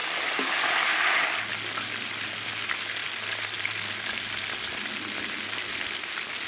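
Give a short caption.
Whole country chickens and shallots frying in hot oil in an iron kadai.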